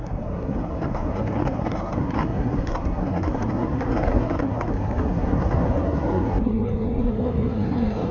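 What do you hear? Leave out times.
Steady wind rush on a handlebar-mounted action camera's microphone as a road bike rolls along at speed.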